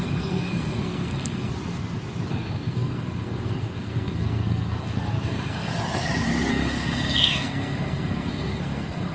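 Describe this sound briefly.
Low, steady rumble of street traffic.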